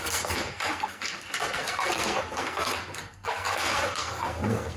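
Pink plastic packaging bag rustling and crinkling in several short spells as it is handled and pulled open.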